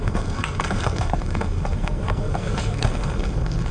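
Hands squeezing and mixing mashed cooked plantain and crumbled panela cheese on a plate. The sound is a string of quiet, small, irregular clicks and taps.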